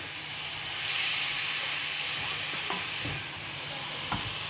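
Shredded cabbage, onion and chicken sizzling in a frying pan as a wooden spatula stirs and tosses them, with a steady hiss and a few light knocks of the spatula against the pan.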